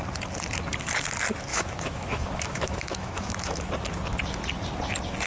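A person biting and chewing a raw leafy vegetable: irregular crunches and wet mouth clicks, busiest about a second in.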